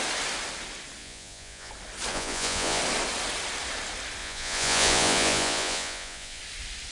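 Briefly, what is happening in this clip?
Small sea waves washing onto a beach.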